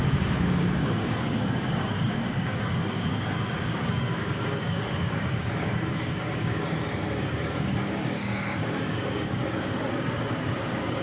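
Handheld gas blowtorch running with a steady rushing hiss as it is played over a slaughtered goat's carcass to singe off the hair.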